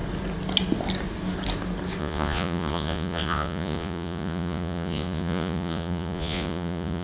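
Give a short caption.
Grooming scissors snipping the fur around a dog's paw.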